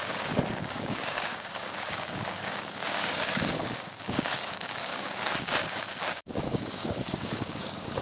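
Wind buffeting the microphone in gusts over a steady hiss of heavy rain falling on open water. The sound drops out for an instant about two-thirds of the way through.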